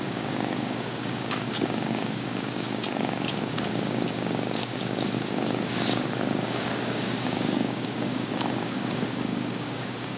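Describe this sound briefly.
Kitten purring, faint and steady, with a few soft clicks scattered through it.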